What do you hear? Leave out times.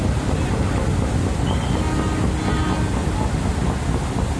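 Loud steady rumble of river passenger launch engines and churning wake water, with wind on the microphone.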